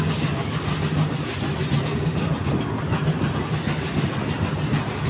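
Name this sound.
goods train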